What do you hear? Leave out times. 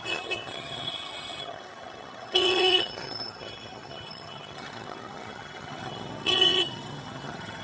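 Busy street traffic heard from a moving motorcycle.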